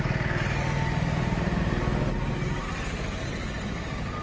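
A small engine running steadily with a fast, even beat, a little louder in the first two seconds or so and then easing off slightly.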